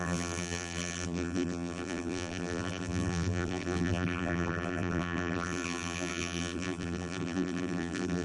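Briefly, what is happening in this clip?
Scuba diver breathing through a regulator underwater.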